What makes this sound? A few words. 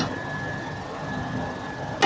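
pot lid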